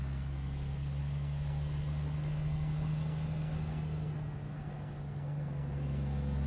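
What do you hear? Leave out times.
Diesel engine of an empty tractor-trailer pulling uphill, heard inside the cab.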